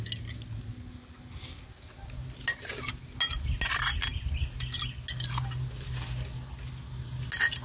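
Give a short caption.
Metal fork clinking and scraping against a plate in scattered taps as the last food is cleaned off it.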